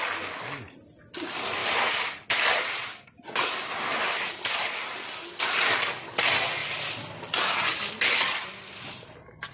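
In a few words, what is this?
hoe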